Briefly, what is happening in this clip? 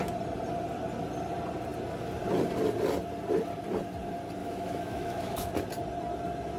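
Steady mechanical drone with a constant mid-pitched whine, from machinery running in a food trailer.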